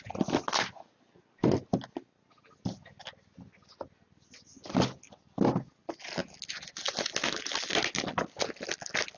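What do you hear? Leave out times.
Shrink-wrapped trading card boxes being handled and set down on a table. There are separate cardboard knocks and the crinkle of plastic wrap.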